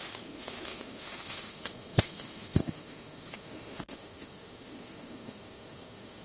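Crickets trilling steadily at one high pitch, with two short knocks a little over halfway through.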